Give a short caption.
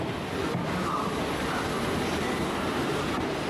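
A GWR multiple-unit passenger train rolls slowly through a station platform with a steady rumble.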